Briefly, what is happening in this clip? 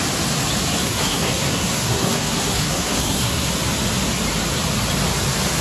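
Man-made waterfall running: a steady, even rush of falling water.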